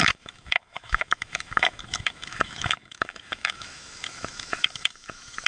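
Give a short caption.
A dog's claws clicking on a hardwood floor, with the camera strapped to its neck knocking and rattling as it moves.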